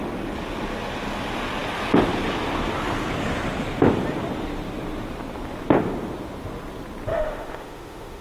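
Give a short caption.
Aerial fireworks display.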